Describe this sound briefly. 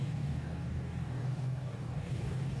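A steady low hum of running machinery, loud and unbroken.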